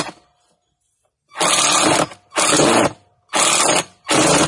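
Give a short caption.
Cordless drill running in about ten short bursts, stopping and starting, as it drives a screw.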